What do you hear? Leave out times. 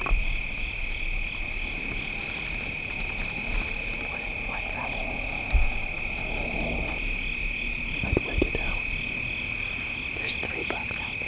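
Evening insect chorus of crickets.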